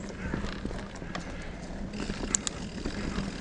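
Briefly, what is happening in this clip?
Mountain bike rolling down a dirt forest singletrack: tyre and trail noise with the bike rattling over bumps, a steady low hum underneath, and sharp knocks now and then.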